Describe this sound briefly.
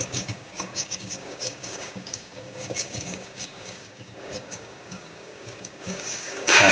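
A felt polishing wheel is pushed and twisted onto the metal spindle shaft of a gem grinding machine, with faint rubbing and scraping and a few small clicks from the wheel, hub and washers. The motor is not running.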